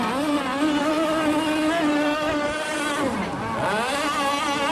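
Mini speedboat engine running at high revs with a steady pitch, dropping off briefly about two-thirds of the way through, then revving back up.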